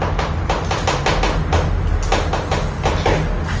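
Felt-tip marker writing on a classroom board: a quick, irregular run of taps and short scratches as the strokes are drawn, over a steady low hum.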